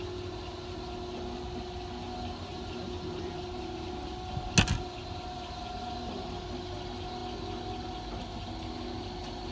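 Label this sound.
motor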